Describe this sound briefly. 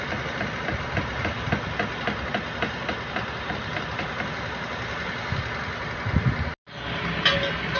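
Diesel engines of a concrete mixer truck and a trailer-mounted concrete pump running steadily, with occasional low thuds and a faint fast ticking.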